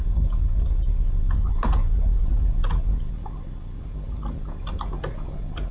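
Computer keyboard keystrokes: a sharp key click about one and a half seconds in and another near the end, with a few fainter taps between, over a low steady hum.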